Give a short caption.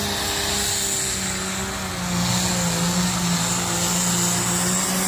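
Diesel pulling tractor's engine running hard under load as it drags the weight-transfer sled down the track, a loud steady drone with a high steady whistle above it.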